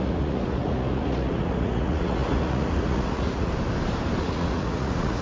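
Ocean surf breaking on a rocky shore: a steady wash of waves.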